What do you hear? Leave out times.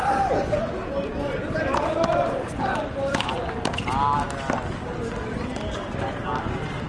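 Men's voices talking across an outdoor concrete handball court, with scattered sharp knocks of a small rubber handball striking the wall and the concrete, over a steady low city hum.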